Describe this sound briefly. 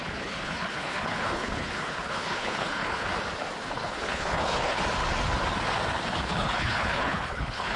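Skis sliding and scraping over snow in a downhill run, with wind rushing over the microphone.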